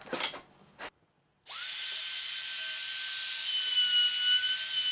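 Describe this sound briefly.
A few short scratching strokes of a pencil tracing around a plastic circle template on plywood.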